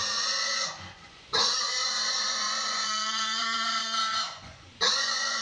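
Piglet screaming in distress while held upside down by its hind legs for castration: loud, high-pitched squeals, each lasting a few seconds, broken by short pauses for breath about half a second in and again near the end.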